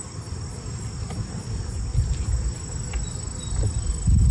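Steady high-pitched chorus of insects, typical of crickets, over a low rumble, with a dull thump near the end.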